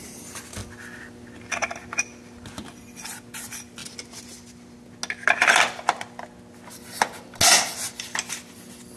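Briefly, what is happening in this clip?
Brownells BRN Proto AR-15 rifle being reassembled by hand: scattered metal clicks and scrapes as the bolt carrier group is put together and slid into the upper receiver.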